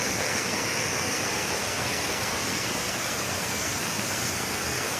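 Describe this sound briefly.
Small river waterfall pouring over rock ledges into a pool: a steady rush of falling water.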